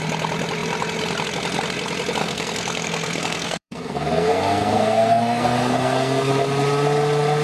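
Small Johnson two-stroke outboard motor running in a test barrel of water. It runs steadily, breaks off briefly just under four seconds in, then speeds up over about a second and holds a higher, steady speed.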